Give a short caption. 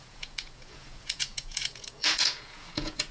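Clicks and clatters of hand-disassembly on a 3D printer's plastic extruder housing: an Allen key working in the screws, small screws set down, and plastic parts knocking together.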